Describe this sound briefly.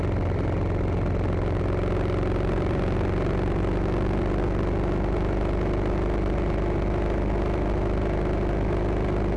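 Ducati 916's L-twin engine pulling at road speed.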